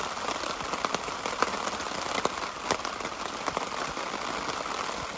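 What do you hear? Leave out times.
Steady rain falling on a blue plastic tarp overhead, an even hiss with many small drop hits scattered through it.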